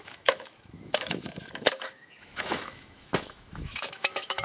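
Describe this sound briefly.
Hard objects knocking and clinking together in an irregular string of sharp clatters, some ringing briefly, as of gear being handled.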